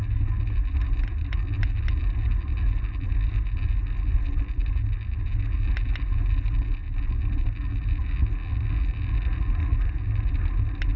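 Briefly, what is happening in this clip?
Steady wind rumble on the microphone of a camera mounted on a track bike at race speed, with a fainter whir of the bike's tyres and drivetrain underneath.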